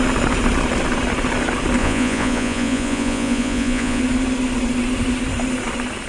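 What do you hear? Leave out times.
Mountain bike coasting fast down a dirt fire road.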